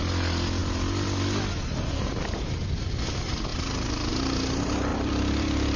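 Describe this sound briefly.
Bajaj Pulsar 220F's single-cylinder engine running under load as the motorcycle is ridden along a rutted dirt track, with wind noise on the microphone.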